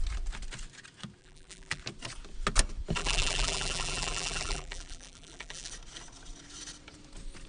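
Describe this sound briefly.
A wooden-framed sand riddle being shaken back and forth on a steel frame, rattling and knocking as damp foundry molding sand is sifted through its screen for tempering.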